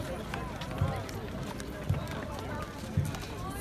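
Outdoor chatter from a walking crowd of marchers, with a short low thump about once a second.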